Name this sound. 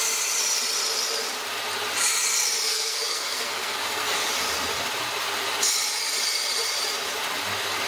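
wood lathe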